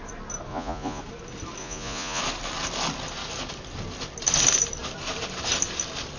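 A thin plastic shopping bag crinkling and rustling in bursts as a ferret burrows into it, loudest a little past halfway. Small metallic tinkles from the ferret's collar come in a few times.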